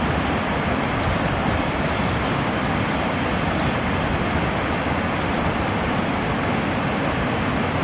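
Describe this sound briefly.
Steady rushing of river water spilling over a low concrete weir, an even wash of noise with no distinct events.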